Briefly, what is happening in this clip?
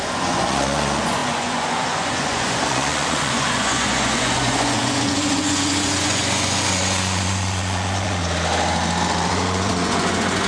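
Classic cars driving slowly past one after another in a parade, their engines running with a steady low hum.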